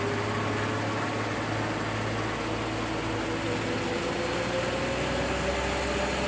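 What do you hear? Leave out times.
Chrysler 727 TorqueFlite automatic transmission with a forward-pattern manual valve body running on a transmission dyno during a test pull.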